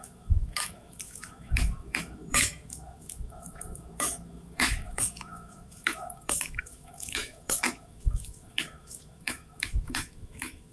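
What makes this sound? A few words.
spoon and bowl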